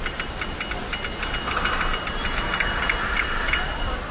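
Bicycle bell rung over and over for about three and a half seconds, each strike ringing on, over a low rumble of wind and tyres.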